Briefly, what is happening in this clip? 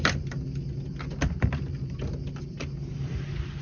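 A steady low hum with a series of sharp clicks and light jingling at irregular times.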